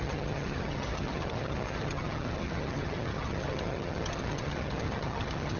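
Computer keyboard typing: faint, irregular key clicks over a steady background din.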